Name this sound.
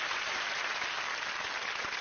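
audience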